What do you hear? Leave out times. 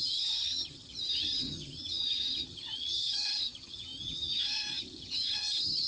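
Chinese hwamei nestlings begging for food: a rapid, continuous series of short, high, down-slurred cheeps.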